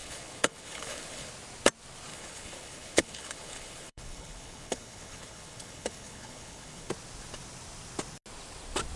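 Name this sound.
hoe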